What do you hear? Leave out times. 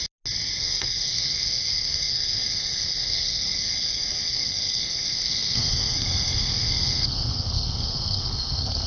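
Night chorus of crickets and other insects, a steady high-pitched trilling in several pitch bands.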